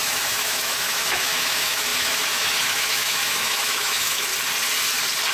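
White wine sizzling and boiling hard in a hot pan of clams, just after it is poured in: a steady, loud hiss while a wooden spoon stirs the shells.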